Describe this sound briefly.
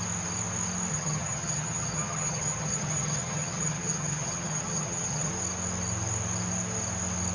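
Insects chirring steadily in a high, fast-pulsing trill, over a steady low hum.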